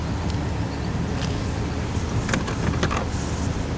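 Car engine idling, a steady low rumble heard from inside the cabin, with a few light clicks about two and a half to three seconds in.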